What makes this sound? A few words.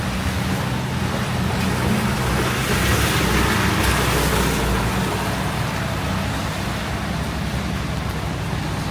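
traffic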